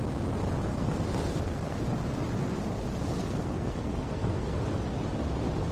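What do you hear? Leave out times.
Steady rushing road and wind noise of a car driving along a mountain road, with wind on the microphone.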